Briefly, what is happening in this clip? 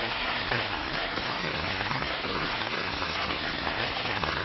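Steady hiss and static from an old film soundtrack, even throughout, with no shots or other distinct sounds.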